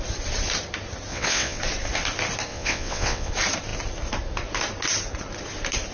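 A4 colour paper rustling and crackling as it is folded and creased by hand against a table, in many short crisp rustles. The loudest come about one and a half seconds in and again about five seconds in.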